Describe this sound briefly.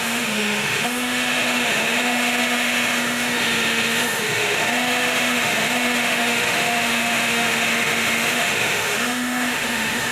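Electric hydraulic torque-wrench pump running.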